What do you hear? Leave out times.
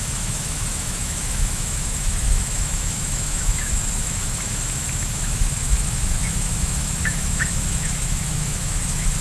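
Outdoor ambience: a low, uneven rumble of wind on the microphone under a steady high-pitched insect drone.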